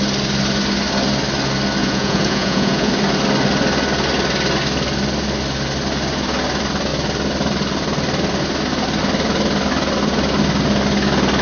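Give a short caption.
Light turbine helicopter running at takeoff power, its main rotor and turbine engine making a steady drone with a high whine.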